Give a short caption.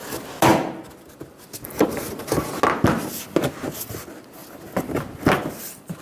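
Plastic wheel-well push clip and inner fender liner being pressed and snapped into place against a car bumper: a string of irregular, sharp plastic clicks and knocks, with handling noise between them.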